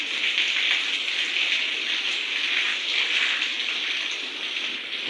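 Heavy rain falling steadily, an even hiss of drops splashing on wet paving.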